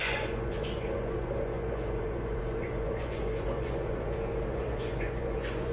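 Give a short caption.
Small metal puja items (a brass lamp and vessels) handled on a shrine ledge while the lamp is being lit: scattered light clinks and clicks.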